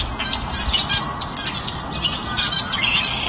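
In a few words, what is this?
bird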